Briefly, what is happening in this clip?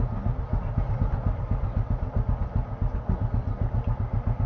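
A small engine idling steadily, a low, fast and even pulsing.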